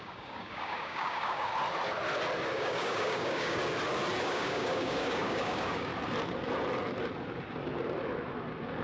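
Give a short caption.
Jet noise from a Panavia Tornado taking off on afterburner, its twin RB199 turbofans running at full power.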